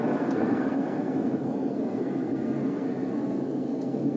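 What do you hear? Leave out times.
Steady low rumble of vehicles on a highway, with no break in it.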